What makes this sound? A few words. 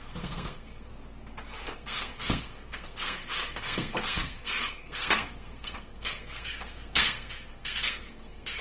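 screwdriver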